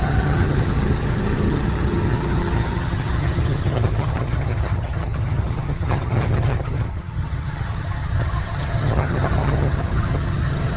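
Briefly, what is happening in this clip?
Sodikart RX7 rental kart's 270 cc single-cylinder four-stroke engine at racing speed, its pitch rising and falling as it revs up and eases off through the corners, over a heavy low rumble.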